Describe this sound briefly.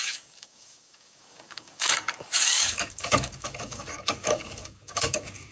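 Pliers and hand tools clicking, clinking and rattling against the metal parts of a riding mower: irregular sharp clicks.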